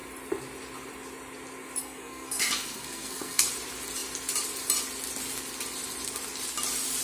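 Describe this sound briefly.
Chopped onions sizzling in hot oil in a wok, stirred with a metal spatula that scrapes and clicks against the pan.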